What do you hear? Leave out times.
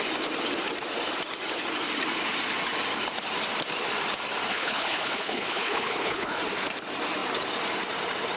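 Ridable live-steam Shay geared locomotive running along the track, heard close from aboard: a steady, dense mechanical clatter and hiss of the engine and its wheels on the rails, with a few faint clicks.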